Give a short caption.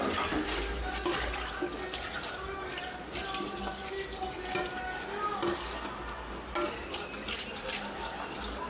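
Tap water running onto ceramic plates in a stainless-steel sink as they are rinsed by hand, with a few sharp clinks of the plates scattered through it.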